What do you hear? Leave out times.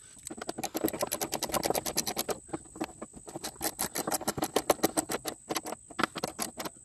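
Ratchet wrench on a socket extension clicking in quick runs as it drives in the long bolts of a mower's belt guard, with some scraping of metal and hands on the deck.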